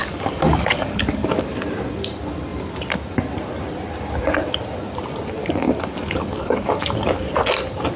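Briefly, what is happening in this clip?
A person eating a mutton curry meal close to the microphone.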